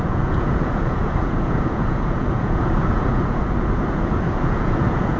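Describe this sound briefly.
Steady road and tyre noise with the engine of a car cruising at about 58–59 mph on the highway, heard from inside the cabin.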